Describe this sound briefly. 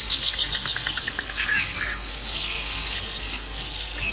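Wildlife soundscape of animal calls.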